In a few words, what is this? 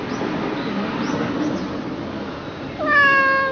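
cat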